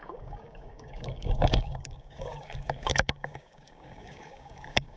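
Water gurgling and sloshing around a camera held just under the sea surface, heard muffled through the water. A low rumble runs for the first three seconds or so, with a few sharp clicks and knocks scattered through it.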